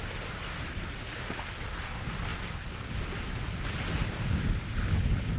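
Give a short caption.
Water rushing and splashing around the bow of a sailing yacht as it cuts through waves, the hiss swelling unevenly, with wind buffeting the microphone as a steady low rumble.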